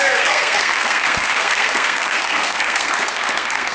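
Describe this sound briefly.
Audience applauding.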